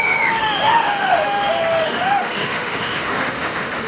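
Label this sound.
crowd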